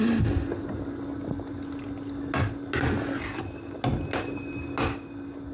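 Metal spoon clinking against a steel cooking pot while a simmering curry is stirred: several sharp knocks in the second half, over a steady low hum.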